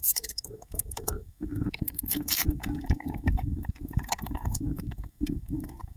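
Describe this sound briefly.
Small screws being taken out of a handheld thermal camera's plastic case and set down, with scattered light clicks and knocks from handling the case and circuit board.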